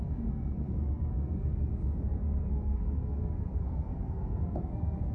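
Steady road noise inside a car cruising at freeway speed: a low, even rumble of tyres and engine.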